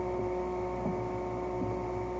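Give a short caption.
Steady electrical hum made of several held pitches, over a low rumble with faint, irregular low thumps now and then.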